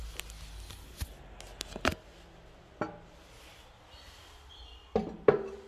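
Ceramic toilet cistern lid being handled, lifted off and set down: a few separate knocks, then a louder pair of clunks about five seconds in, the second with a brief porcelain ring.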